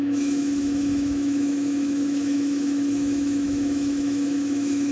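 Aerosol can of black ebonising lacquer spraying in a steady hiss, starting just after the beginning, over a constant low hum.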